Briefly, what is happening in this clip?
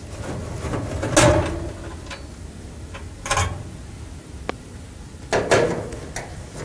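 Screwdriver and screws clicking and knocking against a dryer's sheet-metal cabinet as the front panel screws are taken out: about four sharp metallic clicks, the loudest a little past the midpoint, with faint ticking between them.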